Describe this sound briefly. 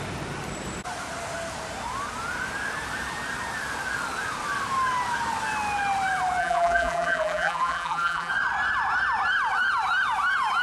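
UK emergency vehicle sirens.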